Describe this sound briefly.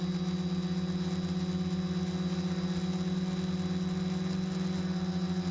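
Q450 quadcopter's motors and propellers whirring steadily at close range, heard through the action camera mounted on the drone.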